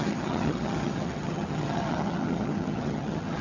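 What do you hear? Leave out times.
Airbus A320-232's IAE V2500 turbofan engines at takeoff power during the takeoff roll.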